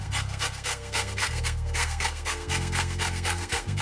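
Raw beetroot grated on a stainless steel grater: quick, even rasping strokes, about five a second.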